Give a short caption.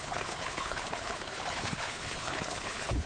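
Steady rain pattering, with many small drop ticks.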